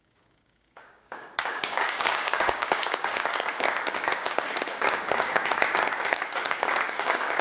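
Audience applause: about a second of near silence, then a few first claps, and dense clapping from the whole audience from under one and a half seconds in.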